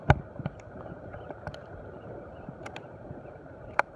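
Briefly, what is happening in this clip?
Small spinning reel being cranked on an ultralight rod, with scattered sharp clicks and knocks, over a steady wash of sea water.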